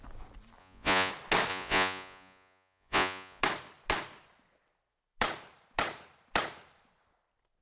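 Semi-automatic pistol fired nine times, close to the microphone, in three quick strings of three shots. The shots within each string come about half a second apart, and there is a pause of about a second between strings.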